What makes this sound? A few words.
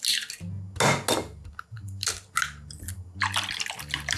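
egg cracking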